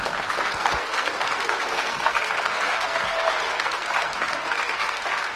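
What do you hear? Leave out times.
Live audience applauding steadily, a dense even clapping from a room full of people.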